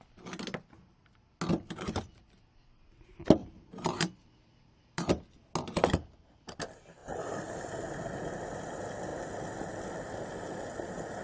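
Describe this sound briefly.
Gas station fuel pump filling a car.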